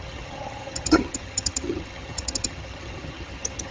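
Computer mouse clicking. Sharp clicks start about a second in and come in quick pairs and small clusters, like double-clicks, with short gaps between them.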